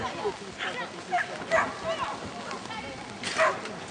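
A dog barking repeatedly in short, sharp barks as it runs an agility course, with a louder burst near the end.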